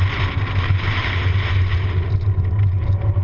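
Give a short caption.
2012 Chevrolet Corvette convertible driving with the top down: steady wind noise on the microphone over a low engine and road rumble.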